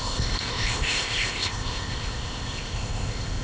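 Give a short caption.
Feilun FT009 RC speedboat's brushless electric motor whining as the boat runs on the river, its pitch sliding slowly down. Two sharp clicks.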